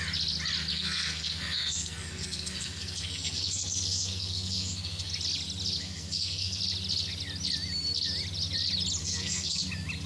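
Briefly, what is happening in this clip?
Songbirds chirping and singing in short, high phrases.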